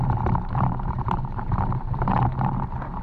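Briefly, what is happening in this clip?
Mountain bike rolling over a rough forest trail: a steady run of rattles and sharp knocks from the bike, with a low rumble of wind on the microphone.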